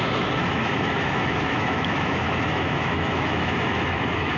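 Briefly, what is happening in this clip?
Swaraj combine harvester running as it cuts rice, a steady engine and threshing drone with a strong low hum.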